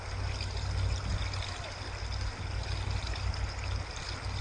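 Outdoor ambience dominated by wind rumbling on the microphone, with a faint steady high-pitched ringing above it.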